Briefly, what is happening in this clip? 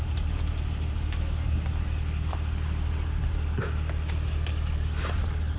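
Steady low hum of an idling engine, with a few faint clicks and taps.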